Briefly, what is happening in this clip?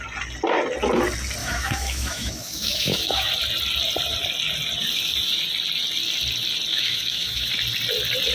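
Metal spatula scraping and stirring thick sambal in a wok.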